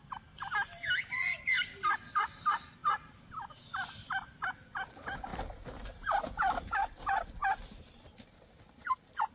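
Domestic fowl calling in several bouts of rapid, short repeated notes, with a pause a little past the middle.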